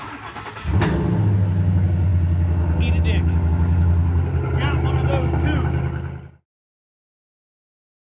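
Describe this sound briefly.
Ford F-150 SVT Raptor's V8 engine starting: a short burst of cranking.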